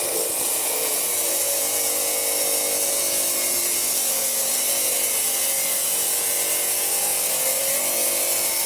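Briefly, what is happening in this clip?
Hukan abrasive chop saw starting up.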